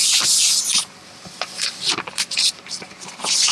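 A thin sheet of paper rustles as it is laid and smoothed by hand onto a gel printing plate, with scattered small crackles and ticks and one sharper tick midway. A second rustle comes near the end as the printed sheet is peeled back off the plate.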